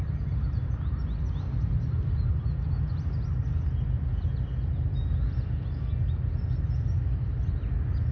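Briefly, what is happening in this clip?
Steady idle of a 1996 Honda Civic SiR's B16A four-cylinder VTEC engine, with birds chirping faintly.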